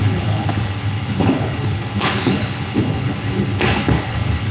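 A few scattered sharp clicks at a computer, about four in all, spaced one to two seconds apart, over a low steady hum.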